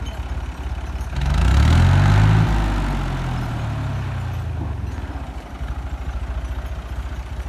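Farm tractor's diesel engine running steadily at low revs, revved up hard about a second in as it pulls over the rocks, then easing back down over a few seconds to a steady idle.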